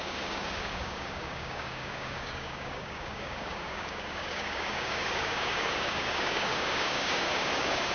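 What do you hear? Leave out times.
Small ocean waves washing in and breaking over seaweed-covered shore rocks.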